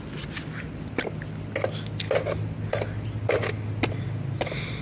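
A series of short, sharp clicks, about eight of them spread irregularly over three and a half seconds, over a steady low hum.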